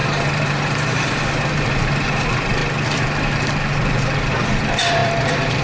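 A vehicle engine running steadily, a low even hum under outdoor background noise, with one sharp click about four and a half seconds in.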